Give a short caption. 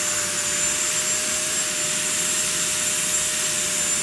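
Electric ducted fan of a model rocket running with a steady high whine while it hovers.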